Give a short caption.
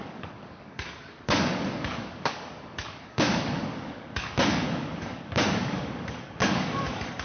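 Aerial fireworks shells bursting one after another, each a sharp bang trailing into a fading rumble, with crackling between.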